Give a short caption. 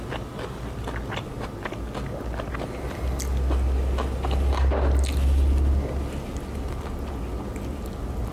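Close-up chewing and biting into a Vietnamese fresh spring roll, with soft wet mouth sounds and small crunches of fresh lettuce.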